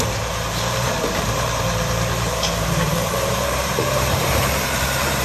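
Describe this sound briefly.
Diesel engine of a long-reach excavator running steadily under load, with a steady, slightly wavering whine over it, as the arm works soil into the bank and swings back.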